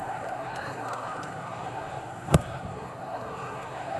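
Stadium crowd noise at a low, steady level, with one sharp thump of a football being kicked about two and a half seconds in, the corner kick being struck.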